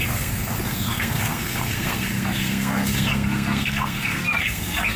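Birds chirping: many short, high chirps that fall in pitch, scattered and coming faster near the end, over a faint low hum.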